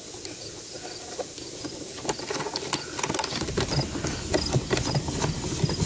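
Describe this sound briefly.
Hands handling an RC speedboat's hull and hatch.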